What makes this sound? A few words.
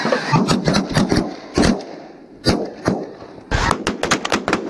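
snow goose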